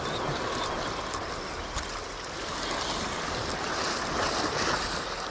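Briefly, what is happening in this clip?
Steady noise of sea waves washing on a rocky shore, with wind on the microphone, while a spinning reel is cranked to retrieve the line.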